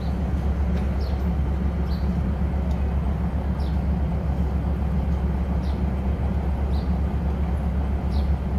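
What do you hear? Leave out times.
Diesel railcar train standing at the platform with its engine idling, a steady low rumble.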